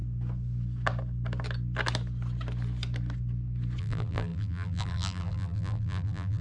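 Small plastic clicks and rattles from a motorcycle tail light's wiring connectors being handled and plugged into the wiring harness, scattered and irregular, over a steady low hum.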